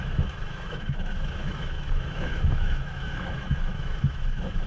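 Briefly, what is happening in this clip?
Bajaj Pulsar NS200's single-cylinder engine pulling the motorcycle up a steep, stony dirt track. It throbs unevenly as the throttle works against the climb, with scattered knocks as the bike jolts over rocks.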